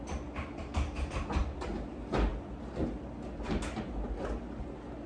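Irregular knocks and clicks, a few sharper than the rest, over a steady low hum.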